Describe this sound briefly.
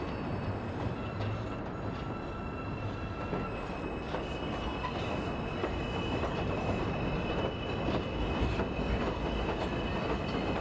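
New York City subway train rolling past on a curve of elevated track, the rumble of the cars overlaid by steel wheels squealing against the rails in several long, high steady tones: flange squeal from the curve.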